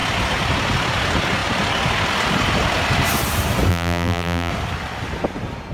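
Outdoor street noise carried by a heavy vehicle's engine rumble, with a brief high hiss a little past halfway. The sound fades out near the end.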